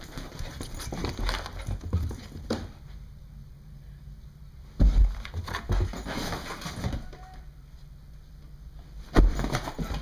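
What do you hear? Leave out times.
Irregular thumps and footsteps on carpeted floor and carpeted stairs as a Brittany puppy runs down them with the person filming following.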